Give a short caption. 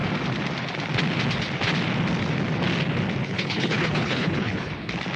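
Heavy artillery barrage.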